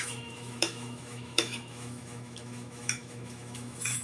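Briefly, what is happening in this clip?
Metal fork clinking and scraping against a plate as spaghetti is twirled onto it: a series of separate sharp clicks.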